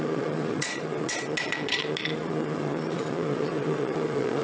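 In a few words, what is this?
hammer on anvil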